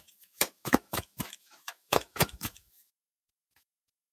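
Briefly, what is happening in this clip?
Tarot cards being handled and shuffled.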